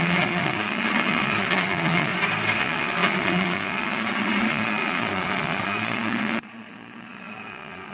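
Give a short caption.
Electric countertop blender running at full speed on a jug of bananas, milk, yogurt and ice cubes.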